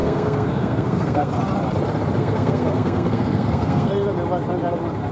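Crowd of men chattering over one another, with a steady background rumble of street traffic.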